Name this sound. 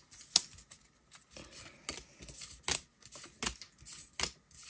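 trading cards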